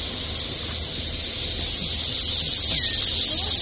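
A steady high-pitched hiss that grows louder about two and a half seconds in, with faint voices in the distance.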